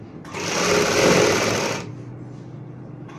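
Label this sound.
sewing machine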